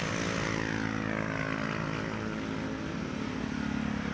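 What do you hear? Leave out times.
Road traffic passing close by: vehicle engines going past one after another, their pitch dropping as each one passes, over a steady low engine drone.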